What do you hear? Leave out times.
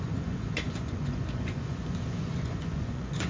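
Plastic LEGO bricks clicking and clattering as small pieces are handled and pressed onto a model.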